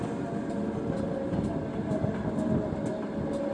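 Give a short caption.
Passenger train coaches rolling slowly past as the train arrives, their wheels clicking over rail joints.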